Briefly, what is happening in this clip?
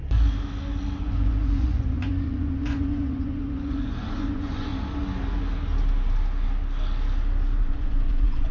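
A London bus engine running, heard from inside the bus.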